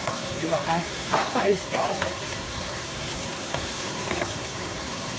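Sliced eggplant and red peppers sizzling in oil in a nonstick frying pan, with a wooden spatula scraping and tossing them around the pan, most of the stirring strokes in the first half.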